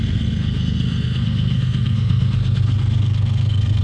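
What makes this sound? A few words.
train horn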